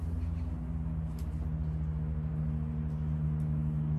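A motor running steadily nearby, a low hum made of several steady tones that shift slightly in pitch about one and a half seconds in.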